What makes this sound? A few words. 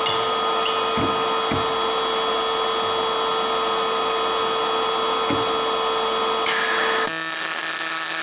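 MIG welder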